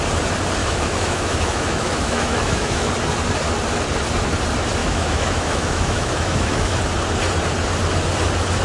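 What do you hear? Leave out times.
Floodwater surging and splashing around the front of a vehicle as it drives through a flooded street, a steady rushing wash with a constant low engine hum beneath.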